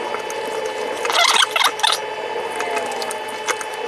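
Wet squelching from Kewpie mayonnaise being worked by hand over raw chicken skin, with three short, louder squelches in quick succession a little past a second in, over a faint steady hum.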